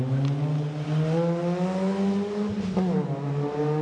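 Opel Kadett rally car's engine pulling hard under full acceleration, its pitch climbing. It shifts up about three seconds in, the pitch drops sharply, and then it climbs again.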